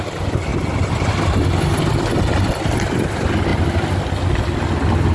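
Engine of a small flatbed crane truck running with a steady low rumble as the truck pulls slowly away over gravel.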